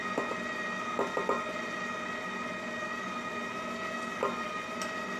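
Bowl-lift stand mixer running on low with a steady motor whine, while a metal measuring cup knocks against the rim of the steel bowl with several short, ringing taps in small clusters as flour is emptied in.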